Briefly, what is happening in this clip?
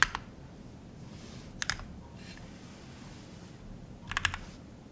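Typing on a custom OC-62 mechanical keyboard with an aluminium plate and lubed, filmed Cherry MX Black linear switches under GMK keycaps.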